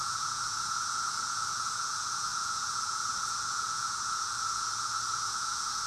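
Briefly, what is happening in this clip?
Chorus of cicadas calling in a steady, unbroken drone at one constant pitch, with a fainter, higher hiss above it.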